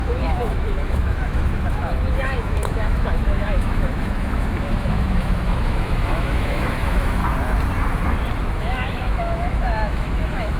Yumen St., Taipei City - Holiday
Holiday, Walking towards the north direction, A lot of people in the street, Sunny mild weather, Aircraft flying through
Binaural recordings, ( Proposal to turn up the volume )
Zoom H4n+ Soundman OKM II
Taipei City, Taiwan